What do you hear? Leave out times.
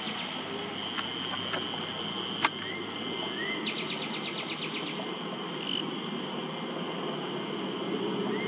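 Steady, faint, high-pitched chirring of an insect chorus.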